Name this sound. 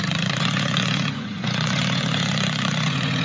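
tractor engine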